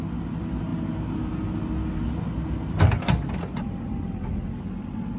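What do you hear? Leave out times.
JCB backhoe loader's diesel engine running steadily under load as the backhoe digs, with a faint hydraulic whine. A few sharp metal knocks from the bucket and boom cut through.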